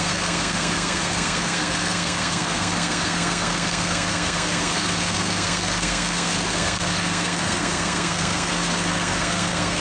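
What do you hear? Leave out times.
A steady hum with a constant hiss, unchanging throughout, like a running motor or appliance.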